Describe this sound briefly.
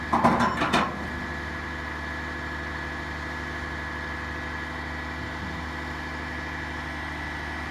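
Diesel engine of a cable-hoist roll-off truck idling steadily.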